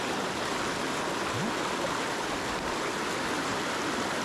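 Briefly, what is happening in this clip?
Steady rushing of a river running high and fast, swollen with rain.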